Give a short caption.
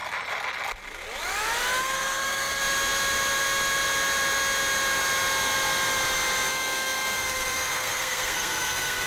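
Parkside PSTK 800 C3 800 W jigsaw sawing through a 5×7 cm wooden batten with pendulum action off.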